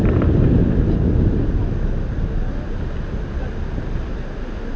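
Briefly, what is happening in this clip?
Low, steady rumble of a car driving slowly, with wind buffeting the microphone.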